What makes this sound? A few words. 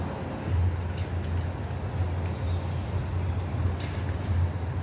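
construction machinery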